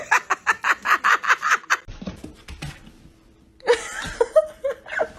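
A person laughing in quick rapid bursts, about six a second, that break off suddenly about two seconds in. Laughter and voice return for the last second and a half.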